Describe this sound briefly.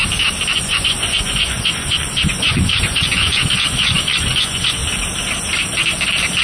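Rice-field night chorus.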